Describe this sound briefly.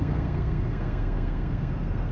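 City street traffic: a steady rumble of motorbikes and cars passing.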